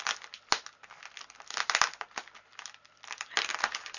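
Plastic packaging bags crinkling and rustling as they are handled, in quick irregular spells with a brief lull partway through.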